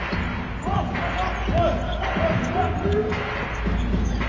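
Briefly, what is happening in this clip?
Live arena sound of a basketball game in play, heard faintly.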